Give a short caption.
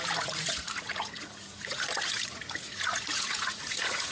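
Rice being washed by hand in an aluminium pot of water. Fingers stir the grains, making irregular swishing and small splashes.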